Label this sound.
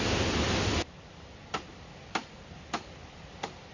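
waterfall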